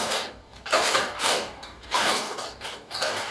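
Cutlery and kitchen utensils rattling and clinking in an open kitchen drawer as it is rummaged through for a knife, in four bursts about a second apart.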